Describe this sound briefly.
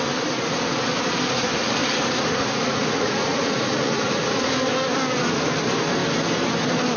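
Honey bees buzzing faintly around the entrance of a wooden hive, a steady hum with a light hiss over it.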